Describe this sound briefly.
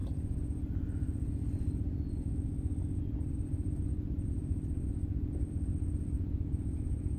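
A steady low hum.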